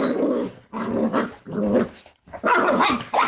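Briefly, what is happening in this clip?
Dogs at play: a short high yip.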